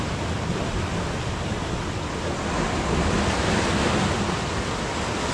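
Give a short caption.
Sea waves breaking and washing up a sandy beach.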